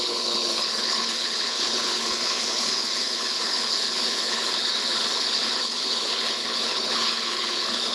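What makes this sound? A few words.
robot vacuum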